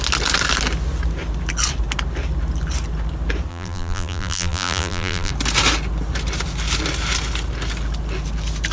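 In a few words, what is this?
chewing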